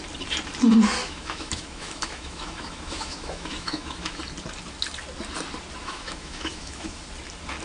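People chewing food, heard as faint scattered clicks and smacks, with bites into corn on the cob. A short hummed voice sound about a second in is the loudest moment.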